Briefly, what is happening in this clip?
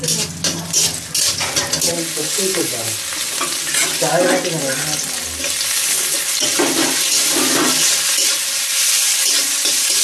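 Chopped onions, tomatoes and chillies sizzling in hot oil in a wok, stirred with a steel spatula that scrapes and taps against the pan over and over.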